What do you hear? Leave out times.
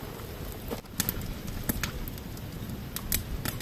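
Wood campfire crackling.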